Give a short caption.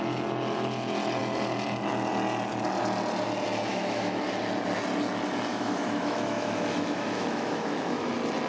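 Powerboat engines running steadily at speed.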